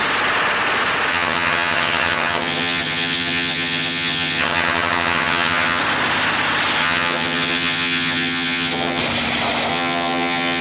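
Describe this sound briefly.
Military helicopter engine and rotor drone.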